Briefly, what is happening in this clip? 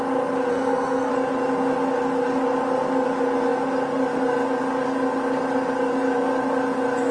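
AEX18 tabletop pasta extruder running steadily, its motor driving the auger that pushes dough out through the die, a constant hum of several pitches.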